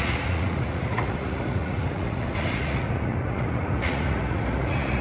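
Kinetic 5000 CNC machine's CAT-50 spindle head and automatic tool changer running, with a steady machine hum. Short hisses of compressed air come at the start and about two and a half seconds in, a sharp one about four seconds in, and a light click about a second in.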